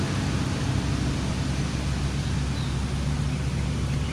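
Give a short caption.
Steady low rumble with an even hiss of background noise throughout.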